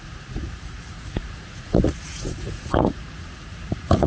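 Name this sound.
knocking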